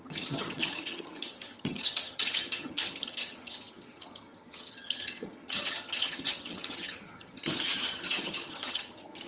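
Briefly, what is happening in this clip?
Ragdoll kittens playing with a plastic ball toy on a string on a rug: repeated bursts of scratching, rustling and clicking as they pounce and bat it, with a few faint meows.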